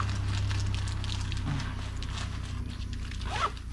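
Backpack being handled and packed by hand: scattered rustles, scrapes and small clicks of fabric, straps and gear, over a steady low hum.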